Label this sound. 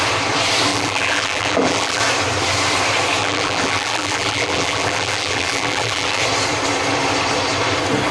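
frying food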